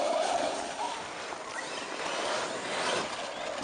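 Large-scale gas-powered RC car's small engine buzzing as it runs over dirt and dry leaves, then a hard thud near the end as it crashes and tumbles.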